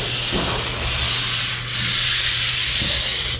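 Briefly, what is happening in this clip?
A cloth rubbing back and forth over window glass, wiping it clean: a soft, steady rubbing hiss with a few distinct strokes, over a low steady hum.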